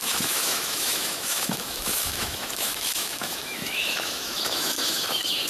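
Footsteps of several people walking on a loose sandy dirt path strewn with twigs: irregular crunches and the odd snap of a stick.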